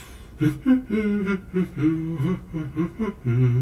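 A man humming a wordless tune in short held notes that step up and down in pitch, after a brief breathy sound at the start.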